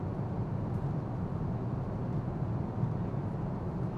somewhere above Lake Baikal - constant noise, listening silent spaces below
whiteness with no end, thin sun line at the horizon, thousands beautifully curved river lines
10 November 2014